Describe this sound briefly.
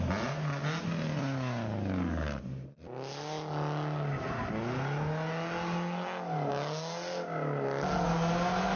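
Drift car's engine revving hard, its pitch swinging up and down as the throttle is worked through the slides.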